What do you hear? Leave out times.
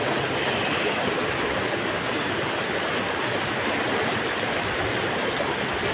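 Shallow river water rushing steadily over rocks, an even noise with no breaks.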